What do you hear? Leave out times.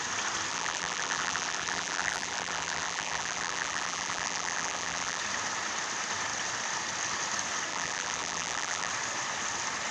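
Steady, even hiss of water, unchanging throughout, with no separate splashes or knocks standing out.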